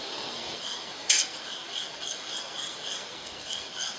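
A small bird chirping in a steady run of short, high notes, about three a second. One brief, sharp noise about a second in is the loudest moment.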